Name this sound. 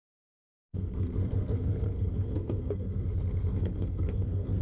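UTV engine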